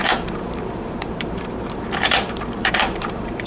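Key being turned and worked out of a Schlage JD60 deadbolt cylinder whose superglued keyway has been freed by flushing with acetone: a few light metallic clicks and jingles, the sharpest about three-quarters of the way through.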